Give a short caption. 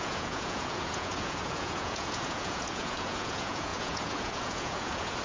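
Steady rain falling, an even patter with scattered sharper drop ticks, laid in as a calm rain-sound background track.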